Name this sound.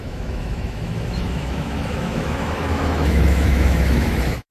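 vehicle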